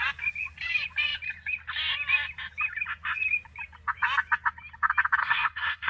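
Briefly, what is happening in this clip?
A flock of ducks calling, with many short overlapping calls going on without a break.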